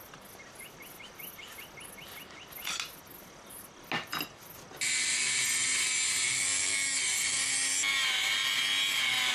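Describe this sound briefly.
Light metal clicks and a quick run of ticks as the spring-loaded metal parts are handled.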